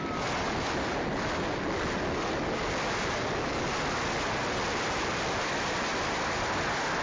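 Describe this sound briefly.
Monster truck engine running hard at high revs, very loud.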